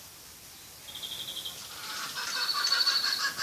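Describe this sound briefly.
Cockatiel chirping and chattering in a string of short, rapid trilled phrases, with a few sharp clicks in between.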